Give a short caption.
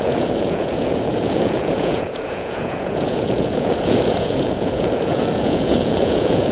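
Steady wind rushing over the microphone of a camera moving along a street.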